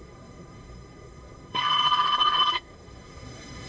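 A telephone rings once, a single trilling ring about a second long starting near the middle, with faint room tone either side.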